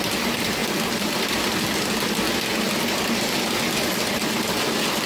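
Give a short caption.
N-scale model trains running on the layout: the small electric motors whir and the wheels keep up a fast clicking on the track.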